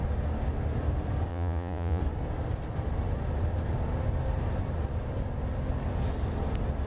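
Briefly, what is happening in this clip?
V8 race car engine running at speed, heard from inside the cabin. It is a loud, steady low drone mixed with heavy road and wind noise.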